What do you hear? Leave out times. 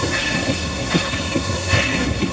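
Strasburg Rail Road No. 475, a 4-8-0 steam locomotive, pulling out of a station with rhythmic steam exhaust and hiss, over a steady whine.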